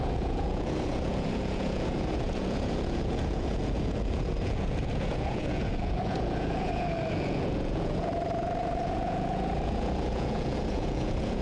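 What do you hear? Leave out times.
Go-kart engine heard from onboard, running hard around a track.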